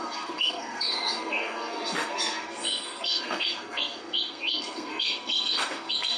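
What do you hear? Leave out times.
Bird chirping from a cat-game video played through a television: short high chirps in quick clusters, over a steady low hum.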